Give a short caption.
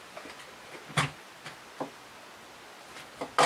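Hard objects being handled and set down: a brass pen, its small brass parts and their box knocking and clicking on a stone stand and tabletop. About eight separate sharp knocks.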